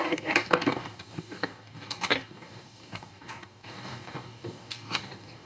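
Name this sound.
battery terminal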